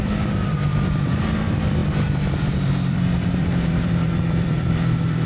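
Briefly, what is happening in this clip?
Triumph Street Triple 765 Moto2 Edition's three-cylinder engine heard from the rider's seat, unsilenced 'raw' sound, while riding.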